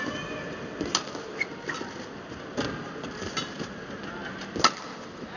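Badminton rally: a string of sharp racket strikes on the shuttlecock, about one a second, the loudest about four and a half seconds in, over the steady hum of the arena crowd.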